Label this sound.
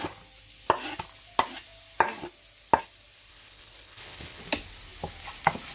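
frying pan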